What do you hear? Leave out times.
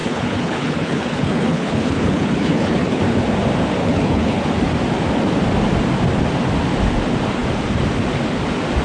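Creek water rushing steadily over a riffle.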